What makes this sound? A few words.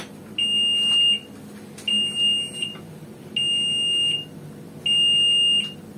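washing machine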